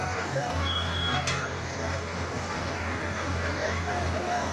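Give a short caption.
Crowd chatter over the steady low drone of a CAT excavator's diesel engine running during demolition, with a few sharp knocks.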